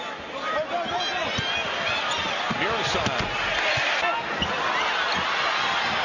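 Basketball game sound on a hardwood arena court: a ball bouncing several times and sneakers squeaking, over a steady crowd murmur.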